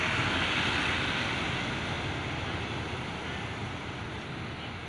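Diesel railcar express train running along the platform and drawing away: a steady rushing of wheels on rail that fades gradually as the train recedes.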